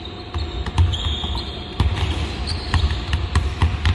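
Several Molten basketballs bouncing at once on a hardwood court, irregular overlapping thuds in a large arena.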